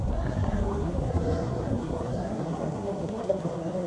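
Steady rush of a fast-flowing, rocky-bottomed creek's current.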